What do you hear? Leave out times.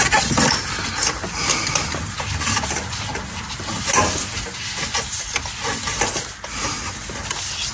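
Scattered light clicks and knocks of hands and tools working among parts in a car's engine bay.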